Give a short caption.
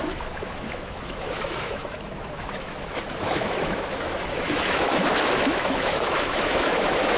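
Sea waves breaking and washing ashore: a rush of water that swells and eases in slow surges, two of them clearly stronger than the rest.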